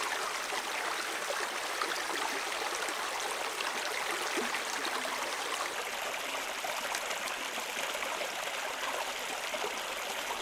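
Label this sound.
stream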